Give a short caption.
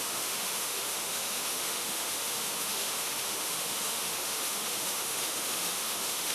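Steady rain falling: a dense, even hiss of many drops that keeps up without a break.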